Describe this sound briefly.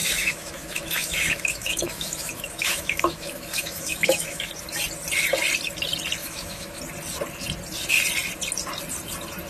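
Water dripping and splashing in a stainless-steel kitchen sink as raw chicken pieces are rinsed by hand in a pot of water, with small irregular wet splashes and drips.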